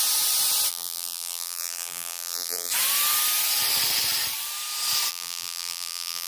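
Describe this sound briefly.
Handheld electric power tool running under load with a high-pitched motor whine and dense hiss.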